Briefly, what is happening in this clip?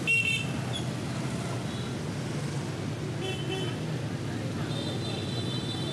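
Busy street traffic of motorbikes and scooters.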